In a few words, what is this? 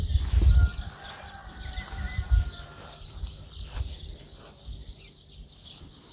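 birds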